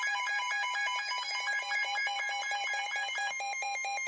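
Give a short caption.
Several NOAA weather alert radios, among them Midland units, sound their warning alarms together: fast, overlapping beeping in several pitches.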